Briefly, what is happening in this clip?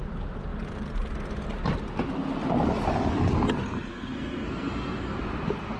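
Steady wind and road noise on a cyclist's microphone while riding, with sharp clicks and rattles now and then.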